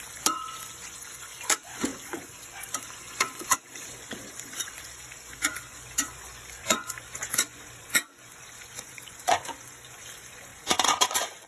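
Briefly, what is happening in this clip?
A spatula stirring chicken pieces in oil in a metal pot.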